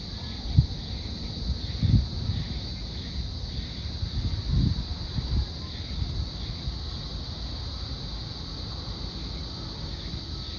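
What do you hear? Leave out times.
A steady, high-pitched chorus of insects at dusk.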